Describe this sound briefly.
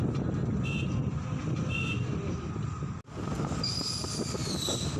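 Cabin noise of a moving road vehicle: a steady engine and road rumble.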